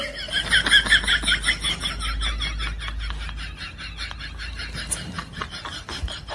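High-pitched laughter in a rapid, even run of short pulses. It starts abruptly after a moment of silence and carries on, a little weaker, toward the end.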